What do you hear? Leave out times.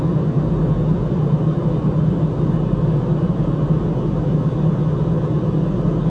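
A steady low hum and rumble that holds level throughout, with no distinct events.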